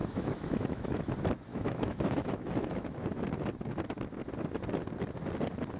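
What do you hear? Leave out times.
Wind buffeting the microphone on the open deck of a moving ferry: a steady rush of noise with constant gusty flutter.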